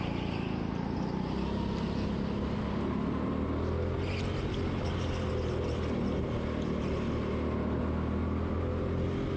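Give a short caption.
Go-kart engine running steadily at speed, heard from the driver's seat, its pitch shifting only slightly through the corners.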